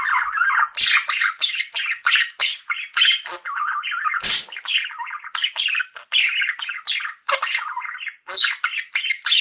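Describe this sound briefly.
Budgerigars' warbling chatter, running on without a break and studded with sharp chirps and squawks.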